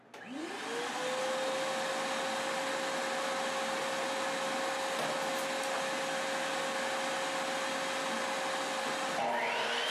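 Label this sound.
miter saw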